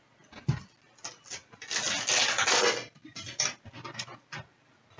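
Hockey trading cards and their pack being handled: a soft knock, then about a second of crinkly rustling, and a few light clicks.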